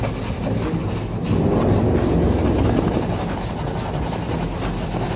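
Shoe brushes buffing polished leather shoes with fast side-to-side strokes: a rapid scratchy rubbing.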